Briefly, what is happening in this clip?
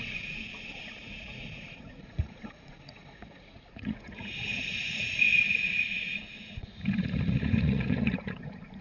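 Scuba diver breathing through a regulator underwater, picked up through a GoPro dive housing: a hiss on each inhale alternating with a low rumble of exhaled bubbles, about four breaths.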